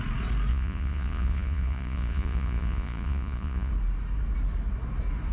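Motor vehicle engines in slow street traffic: a steady, loud low rumble with no single sharp event.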